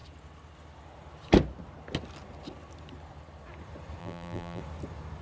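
A pickup truck's door shutting with one sharp thump about one and a half seconds in, followed by a lighter knock and a few small clicks and rustles, over a low steady hum.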